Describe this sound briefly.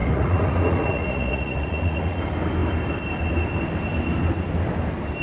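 A steady high-pitched squeal over a low rumble.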